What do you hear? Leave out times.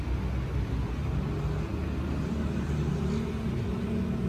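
A motor's low, steady drone.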